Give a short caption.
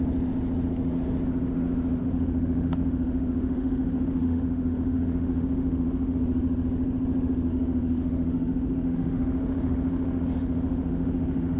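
Boat's outboard motor running steadily at constant speed, a loud, even drone with a strong fixed pitch and a low hum beneath it.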